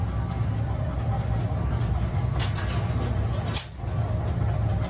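Steady low machinery rumble in a metal workshop, with a few sharp clicks or clanks and a brief drop in level about three and a half seconds in.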